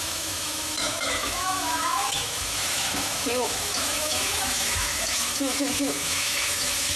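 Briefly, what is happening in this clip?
Sliced beef frying in hot oil in a stainless steel pot, a steady sizzle as it is stirred with chopsticks.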